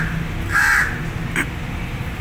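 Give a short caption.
Crow cawing: four harsh caws in two pairs.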